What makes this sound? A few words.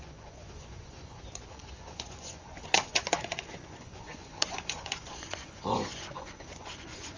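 dog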